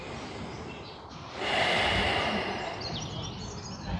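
A person's deep, audible breath: a rush of air lasting about a second and a half, starting about one and a half seconds in.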